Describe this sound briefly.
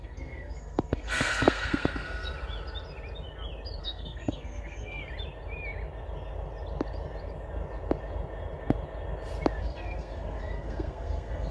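Class 66 diesel-electric locomotive with a two-stroke V12 diesel engine approaching on the rails.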